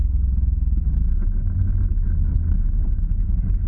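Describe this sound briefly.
Polaris 900 side-by-side's engine running steadily while driving over a rough dirt trail, mixed with a heavy low rumble of wind buffeting the microphone.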